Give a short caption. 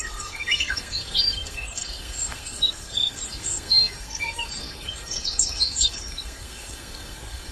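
Forest birds chirping and calling, many short scattered notes and quick whistled glides from several birds over a steady background hiss.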